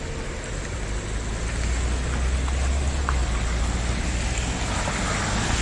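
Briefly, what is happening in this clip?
City street traffic: motor vehicles driving past.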